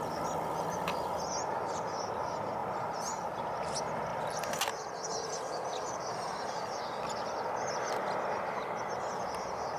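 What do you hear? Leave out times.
A large flock of swallows twittering, a dense chatter of many short high calls overlapping without a break, over a steady background rumble.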